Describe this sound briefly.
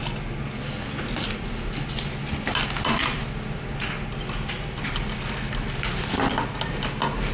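Scattered light clicks and metallic clinks of small tools and a hard drive being handled.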